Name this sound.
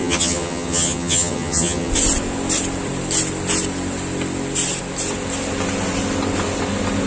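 spray can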